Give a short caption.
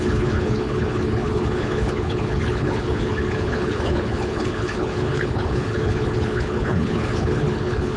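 Aquarium filter running: a faint steady hum with water trickling and a few light drips.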